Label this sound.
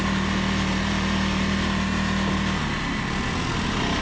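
ATV engine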